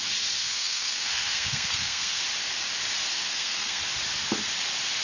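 Marinated carne asada sizzling on a hot 36-inch Blackstone flat-top griddle: a loud hiss that starts suddenly as the meat hits the steel, then holds steady.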